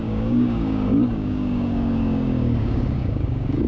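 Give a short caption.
A 2018 Beta 500RR's single-cylinder four-stroke engine runs under way, its revs rising and falling over and over as the throttle opens and closes.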